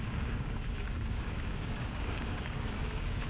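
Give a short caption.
Wind rushing over the microphone of a GoPro on a moving mountain bike: a steady, heavy rumble.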